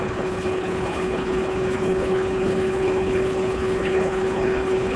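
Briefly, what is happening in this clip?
Steady jet aircraft noise at an airport: an even rumble with a constant mid-pitched whine held at one pitch.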